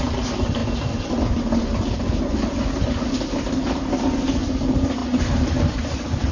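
Water running into a bucket or tub, over a steady hum.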